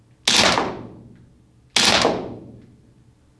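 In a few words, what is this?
airsoft gun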